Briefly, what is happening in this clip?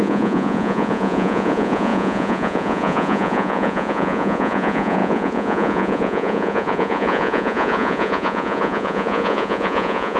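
Steam locomotive approaching while working hard, its exhaust heard as a steady, rapid chuffing with hiss.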